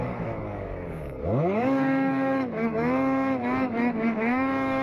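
Snowmobile engine at full throttle: about one and a half seconds in it revs up quickly from low to high speed, then holds there with a few brief dips as the sled runs.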